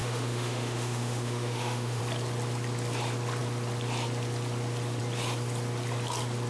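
A swimming dog, carrying a ball in its mouth, taking short breaths every second or so as it paddles, over a steady low hum.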